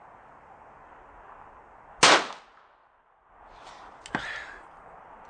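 A single gunshot from a Stevens New Model No. 40 .22 pocket rifle with a 10-inch barrel: one sharp crack about two seconds in. About two seconds later comes a light metallic click from the rifle's action as it is handled after the shot.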